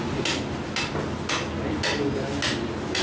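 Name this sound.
meat cleaver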